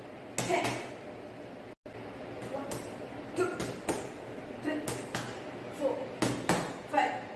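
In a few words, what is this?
punches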